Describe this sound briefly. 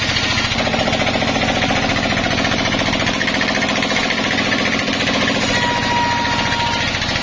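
Sawmill band saw cutting lengthwise through a green log: steady loud running with a fast rattle, which changes abruptly a few times where the footage is cut.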